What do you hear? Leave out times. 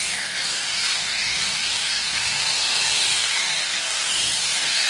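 Handheld power tool spinning a sanding drum against a wooden instrument neck, sanding its profile.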